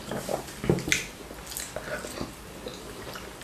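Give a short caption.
Close-miked eating sounds of wheat fufu and ogbono soup being eaten: chewing and swallowing.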